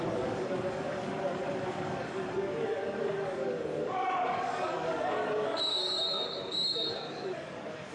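A referee's whistle blown twice, two short blasts about a second apart near the end, over indistinct voices.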